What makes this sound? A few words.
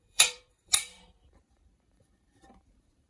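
pouring water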